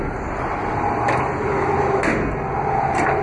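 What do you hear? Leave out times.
Utility-bed compartment doors being swung shut and the T-handle latch worked. It gives a series of sharp clacks and clicks.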